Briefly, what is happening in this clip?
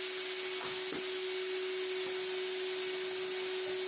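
Electrolux Slimline Z1165 canister vacuum cleaner running steadily in its unrestored state, a constant motor hum over rushing air.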